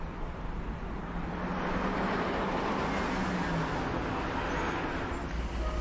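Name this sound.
traffic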